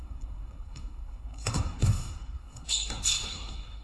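Sneakers on a fencing strip during fast footwork: two heavy foot thuds a little under two seconds in, then two sharp shoe squeaks about a second later.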